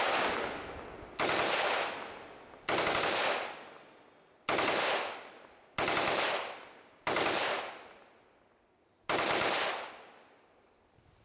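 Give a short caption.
AR-15 rifle with a Slide Fire SSAR-15 bump-fire stock firing in rapid bursts, the recoil driving fast repeated shots like automatic fire.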